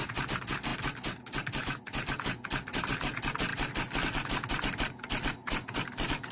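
Typewriter keys clacking in a rapid, uneven stream of sharp clicks.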